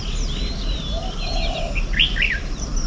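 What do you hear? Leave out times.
Wild birds singing and calling: a stream of high chirps, whistles and warbles.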